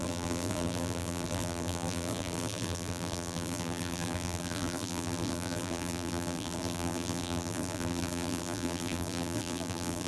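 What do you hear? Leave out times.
Samsung top-load washer filling in its Smart install test mode: water rushes steadily into the tub through the inlet valve, over a steady low hum.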